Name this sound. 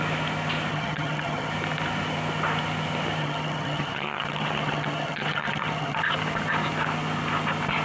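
puppy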